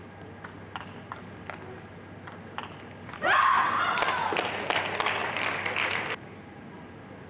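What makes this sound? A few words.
table tennis ball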